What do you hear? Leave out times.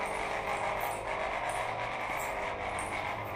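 A household electric motor running steadily, a hum with a whirring hiss; it is kept running constantly. Light clicks and rustles of the phone being handled are heard over it.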